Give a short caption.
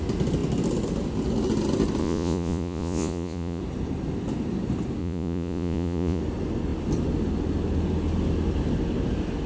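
Electric multiple-unit commuter train pulling out and passing close by, its wheels rumbling and clattering over the rails.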